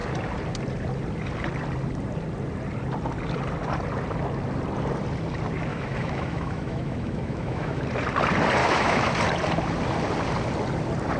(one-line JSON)
{"title": "beach near Sasino, medium waves", "date": "2011-08-14 12:41:00", "latitude": "54.80", "longitude": "17.74", "timezone": "Europe/Warsaw"}